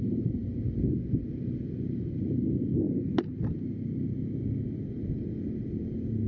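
Motorcycle on the move: a steady low rumble of engine and wind on the microphone, with two sharp clicks about three and a half seconds in, the first much louder.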